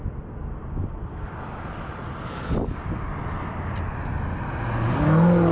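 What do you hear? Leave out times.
A full-size car driving past on the road.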